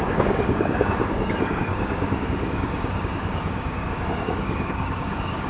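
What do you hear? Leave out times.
Barge-mounted crane's machinery running steadily.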